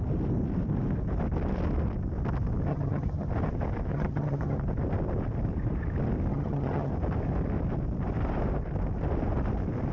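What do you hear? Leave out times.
Loud, steady wind buffeting an action camera's microphone during a fast downhill ride, mixed with a snowboard scraping over groomed snow, swelling and easing as the board turns.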